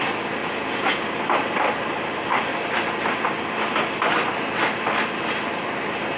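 Irregular light clicks and knocks of things being handled on a workbench, about a dozen, the sharpest about two seconds in, over a steady low hiss.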